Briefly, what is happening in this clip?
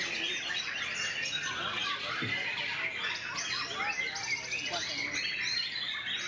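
Caged white-rumped shamas (murai batu) singing: a loud, dense, unbroken mix of overlapping whistles, trills and chattering calls, with human voices mixed in.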